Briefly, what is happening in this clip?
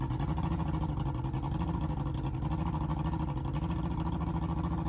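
Yamaha VMAX HPDI two-stroke V6 outboard, left sitting unused for a while.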